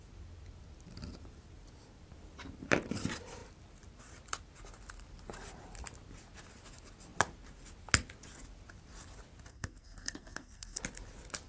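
Laser-cut plywood discs being pressed out of their sheet by hand, the small holding tabs snapping with sharp clicks and dry crackles, scattered with the two loudest snaps about seven and a half seconds in.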